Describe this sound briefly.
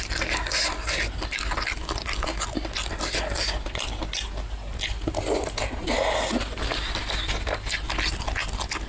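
A mouthful of crisp white kerupuk cracker being crunched and chewed.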